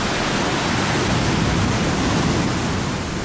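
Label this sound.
ocean waves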